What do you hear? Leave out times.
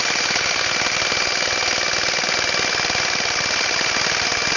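Ingersoll Rand W9691 1-inch cordless impact wrench hammering a bolt tight in a bolt-tension tester at full power.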